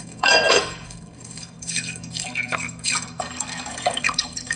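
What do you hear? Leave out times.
Kitchen sounds of cooking on an electric coil stove.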